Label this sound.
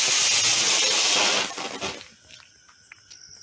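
firework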